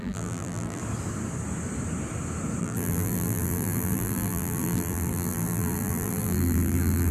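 Steady high-pitched insect drone, with a second, higher drone joining about three seconds in, over a low rumble of wind on the microphone. About six and a half seconds in, a low steady engine hum sets in.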